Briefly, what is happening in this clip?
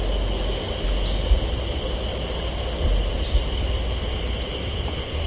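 Steady insect chorus, a high drone held at one pitch throughout, over a low rumble.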